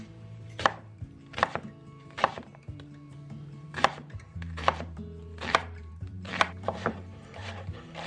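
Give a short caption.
Chef's knife cutting through a peeled onion onto a wooden cutting board.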